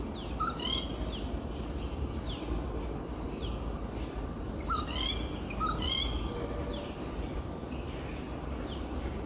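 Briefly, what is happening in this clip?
Rufous treepie calling.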